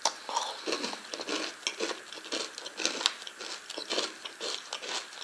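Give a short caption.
Close-up crunching and chewing of crisp multigrain cereal candies with white glaze, steady and irregular throughout.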